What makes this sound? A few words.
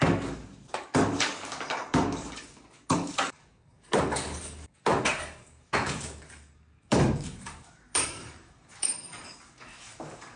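hammer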